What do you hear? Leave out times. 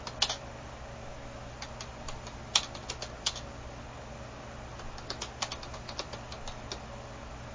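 Typing on a computer keyboard: irregular key clicks, some in quick runs, over a steady low hum.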